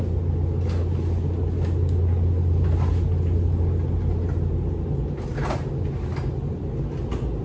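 A steady low hum, easing about four and a half seconds in, with several scattered light knocks and clicks from things being handled, the clearest about five and a half seconds in.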